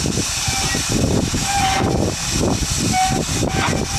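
Marshall S type steam roller's engine working hard in a rapid, uneven run of exhaust chuffs as it is driven while stuck in the ditch, which the crew think only digs it further into the hole. A couple of short squeaky tones sound over it.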